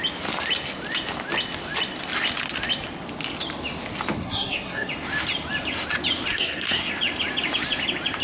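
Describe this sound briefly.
Small birds chirping and trilling, with repeated short notes and quick falling calls, over the crackle of bacon frying on a griddle. Scattered clicks and knocks come from cooking utensils.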